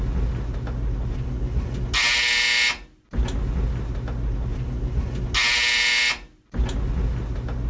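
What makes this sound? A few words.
tumble dryer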